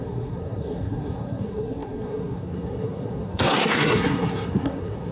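A single shot from a PSL-54R semi-automatic rifle in 7.62x54R, fired about three seconds in. The sharp report dies away over about a second.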